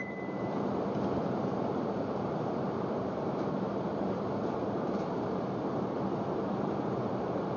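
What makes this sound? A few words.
train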